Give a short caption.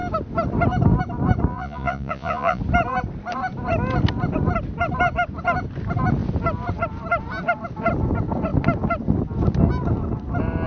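Goose honking and clucking.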